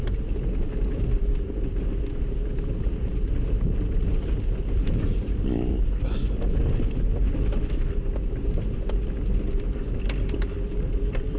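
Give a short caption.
A 4x4 crawling over a loose rocky mountain track, heard inside the cab: a steady low engine and road rumble with scattered sharp clicks and knocks from rocks and cab rattles.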